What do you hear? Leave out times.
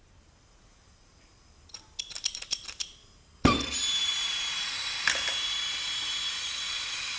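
Air-acetylene turbo torch being lit: a quick cluster of clicks.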